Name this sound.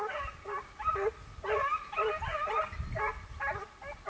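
hound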